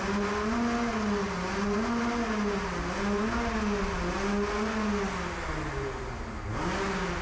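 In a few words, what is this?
go-kart engine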